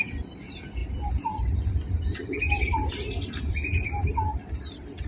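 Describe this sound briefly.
Wild birds calling.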